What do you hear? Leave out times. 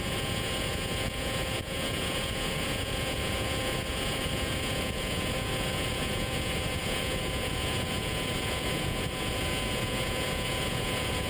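Electric motor and propeller of an FPV foam RC plane running steadily at speed, a constant whine heard from the onboard camera, over heavy wind rush on the microphone.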